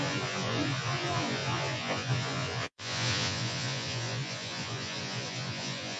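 Hot oil sizzling and bubbling steadily around a batch of chicken pieces in a commercial deep fryer. The sound breaks off for an instant about two and a half seconds in, then goes on the same.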